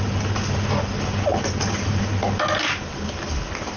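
Cardboard product box being opened by hand: soft scrapes and rustles of the flaps, with a brief louder burst of crackling cardboard near the end.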